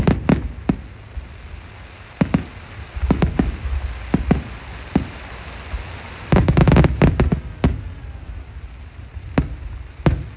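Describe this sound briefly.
Aerial fireworks shells bursting overhead: irregular clusters of sharp bangs over a steady low rumble.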